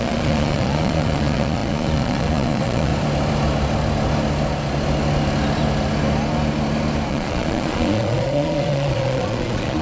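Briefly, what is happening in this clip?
Porsche Carrera GT's 5.7-litre V10 idling steadily.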